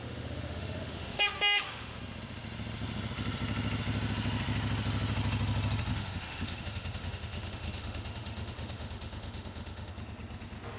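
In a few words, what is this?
car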